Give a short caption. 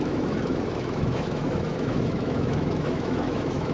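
Off-road buggy's engine running steadily as the buggy drives along a bumpy dirt track, heard from aboard the buggy, with a dense low rumble and no letup.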